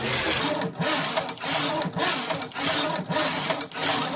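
Silver Reed SK840 computerised knitting machine carriage pushed back and forth across the needle bed, knitting single-bed jacquard rows: a rasping whir broken by short dips about twice a second.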